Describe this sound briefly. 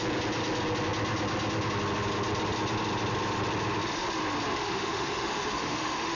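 Yamaha SRX 700 snowmobile's three-cylinder two-stroke engine running loud and steady at a fast idle.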